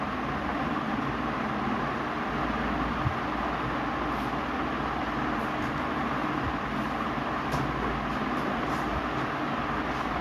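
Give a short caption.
Steady background hum and hiss with a few faint clicks.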